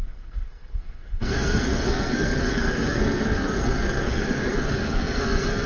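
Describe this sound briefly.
Hot-air balloon's propane burner firing.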